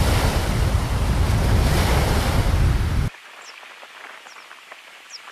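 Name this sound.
ocean waves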